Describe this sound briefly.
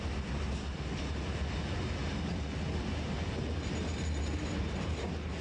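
Diesel-hauled freight train running past, with a steady low engine drone under the continuous rumble of the wagons on the rails.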